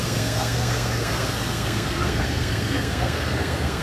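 Busy city street ambience: a steady low rumble of road traffic under the chatter of a dense crowd of pedestrians.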